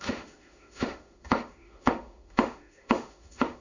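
Kitchen knife slicing red and green chili peppers on a wooden cutting board: about seven sharp knocks of the blade on the board, roughly two a second and unevenly spaced.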